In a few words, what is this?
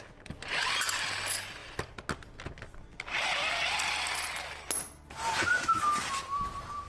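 impact wrench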